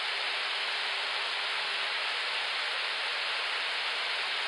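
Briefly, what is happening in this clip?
Steady rushing of airflow on the flight deck of an Airbus A321neo in flight, with a faint steady hum underneath.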